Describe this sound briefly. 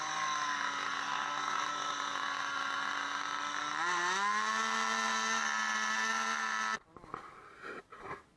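An engine running steadily.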